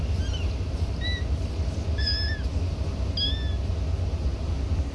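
Young kittens mewing: about four short, high-pitched cries roughly a second apart, the one about two seconds in the longest, over a steady low hum.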